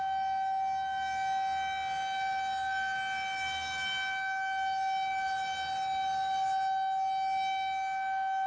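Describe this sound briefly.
Federal Signal 2001-SRN rotating outdoor warning siren sounding a steady, unchanging tone, loud throughout, swelling and fading a little as the horn turns.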